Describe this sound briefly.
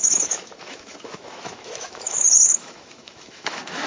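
A nylon dry bag rustling as it is hoisted up a tree on a paracord.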